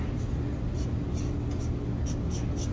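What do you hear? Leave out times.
Pencil scratching on sketchbook paper in a series of short, quick strokes while sketching, over a faint steady low hum.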